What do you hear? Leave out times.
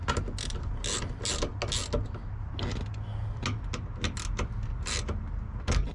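Socket ratchet wrench clicking in short runs as the mounting bolts of a T-handle gear shifter are tightened down.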